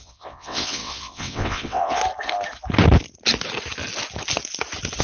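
Plastic packaging crinkling and rustling, with clicks and scrapes from a cardboard box, as a boxed radio is unpacked by hand. A heavy bump a little after two and a half seconds in is the loudest sound.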